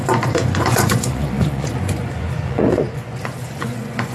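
Marinated raw chicken pieces tipped from a plastic basin into a stainless steel pot: wet slaps and squishing with clattering knocks of the basin against the pot, the loudest knock a little before three seconds in.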